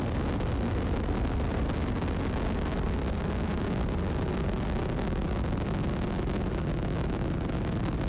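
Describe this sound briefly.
Space Shuttle Atlantis launching.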